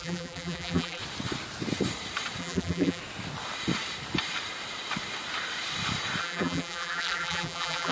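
A wire-haired dachshund on a leash nosing and sniffing through grass, with soft irregular thumps of footsteps and phone handling. A brief rustle of movement through the grass comes about seven seconds in.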